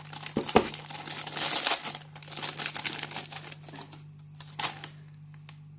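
Thin plastic packaging bag crinkling and rustling as a runner of red plastic model-kit parts is pulled out of it, with quick light clicks and taps of plastic. It dies away about four and a half seconds in.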